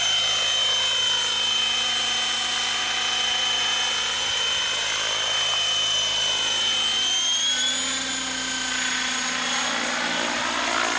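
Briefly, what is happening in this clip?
Radio-controlled model helicopter spooling up.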